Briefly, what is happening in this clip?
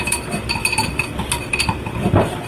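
Wire whisk beating batter in a ceramic bowl: a quick, uneven run of clinks and scrapes as the wires strike the sides of the bowl.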